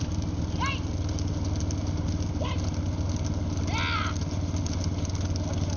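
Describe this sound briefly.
A pack of motorcycles running steadily at low speed.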